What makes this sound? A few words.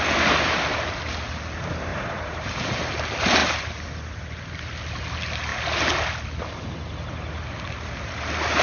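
ocean waves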